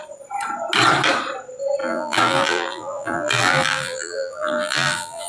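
Metal ladle stirring thick potato masala gravy in an aluminium pan, scraping the pan about every second and a half, with two sharper clinks of the ladle against the metal in the second half.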